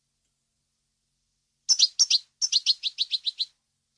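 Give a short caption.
European goldfinch singing: three short bursts of quick, high twittering notes.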